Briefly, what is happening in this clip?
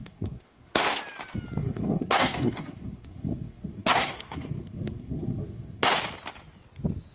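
Glock 22C .40-caliber pistol fired in slow, deliberate single shots.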